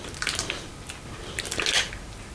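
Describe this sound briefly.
Sticky slime being kneaded by hand: a few faint, short squelches.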